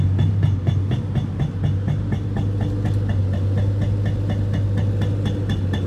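Pneumatic soil-piercing tool (boring missile) hammering rapidly, about seven blows a second, over the steady running of the engine-driven air compressor that powers it.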